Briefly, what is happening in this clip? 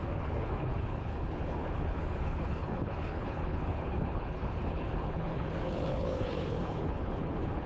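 Motorbike riding along a road: steady engine hum and road noise with wind rush.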